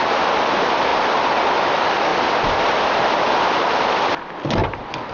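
Steady rush of a rocky creek running over rapids. It cuts off about four seconds in, followed by a few sharp knocks and clicks.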